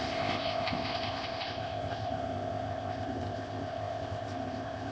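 Metal lathe running with a steady gear whine over a low motor hum while a cut parts off a length of plastic tubing.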